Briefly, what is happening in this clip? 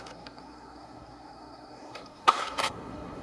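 Handling of steel fire pit parts and their hardware pack: scattered sharp knocks and rattles.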